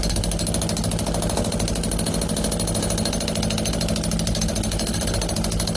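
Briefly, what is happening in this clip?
Jackhammer chipping hardened concrete out of a concrete mixer truck's drum, a steady rapid hammering inside the steel drum.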